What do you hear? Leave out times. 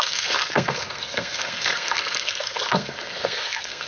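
A small boat being moved along by hand strokes.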